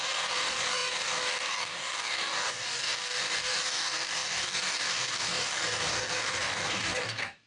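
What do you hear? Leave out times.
Electric jigsaw mounted upside down under a table, running steadily while its metal-cutting blade saws through a thin brass plate.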